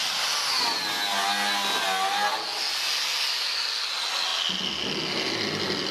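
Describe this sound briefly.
Angle grinder spinning a non-knotted wire wheel against a car body's sheet-metal seams, scrubbing out the seam sealer. Its motor whine keeps rising and dipping in pitch as the wheel is pressed in and eased off.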